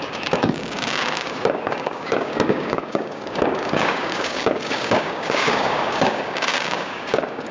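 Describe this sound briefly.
Fireworks and firecrackers going off non-stop: frequent sharp bangs.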